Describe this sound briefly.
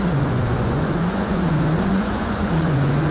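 Bixler RC plane's electric motor and pusher propeller droning, its pitch rising and falling with the throttle, over loud wind rush on the plane's own camera.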